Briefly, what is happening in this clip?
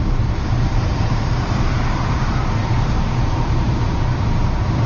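Steady low engine and road drone inside the cab of a Mercedes-Benz Actros truck driving on the motorway, picking up speed slowly.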